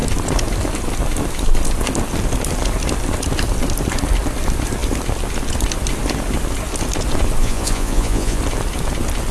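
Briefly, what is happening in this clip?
Wood campfire burning: a steady low rush of flames with scattered sharp crackles and pops from the burning sticks.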